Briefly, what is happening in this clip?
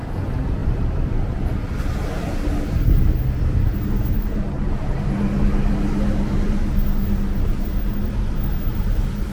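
Street traffic: cars running along a busy avenue.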